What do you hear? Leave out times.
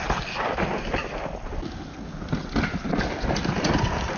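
Downhill mountain bikes running over loose, dusty dirt, tyres scrabbling and skidding.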